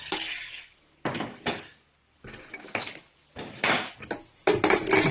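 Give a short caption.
Kitchen clatter: dishes and cutlery clinking and knocking in a string of short, separate bursts.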